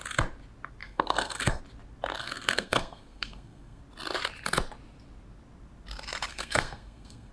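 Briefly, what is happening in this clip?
Hook knife (spoon knife) slicing shavings out of the bowl of a wooden spoon.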